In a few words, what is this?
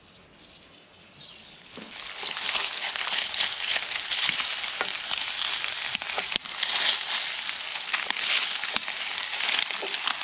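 frying pan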